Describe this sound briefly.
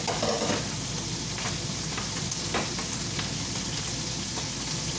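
Food frying in oil in a pan: a steady sizzle with small crackles.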